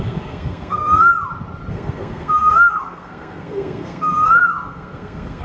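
Male Asian koel calling: a repeated whistled 'ku-oo', each note rising slightly and then dropping sharply, about every one and a half seconds.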